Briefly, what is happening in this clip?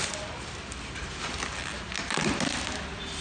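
3M paint protection film being peeled by hand off a car's painted bumper.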